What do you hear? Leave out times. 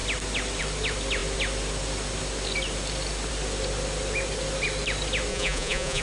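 A small bird twittering over steady tape hiss and hum.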